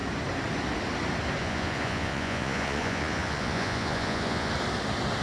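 Steady rushing noise of a waterfall plunging over a cliff into the canyon below.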